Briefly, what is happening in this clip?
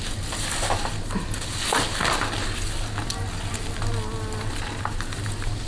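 Fresh radish greens rustling and crackling as they are sorted and pulled apart by hand, in irregular bursts.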